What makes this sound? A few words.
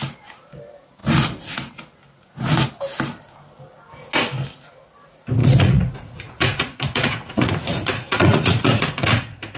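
knife cutting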